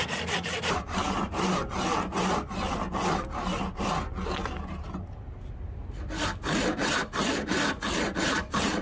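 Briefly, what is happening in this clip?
A hand tool cutting ebony with quick, even back-and-forth strokes, in three runs.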